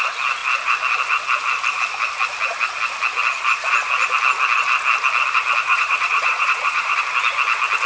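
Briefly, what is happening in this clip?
A chorus of frogs calling in rapid pulsed trills, the calls overlapping without a break.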